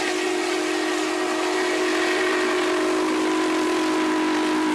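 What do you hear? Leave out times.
Steam whistle of Norfolk & Western Class J 611, a 4-8-4 steam locomotive, blowing as it approaches.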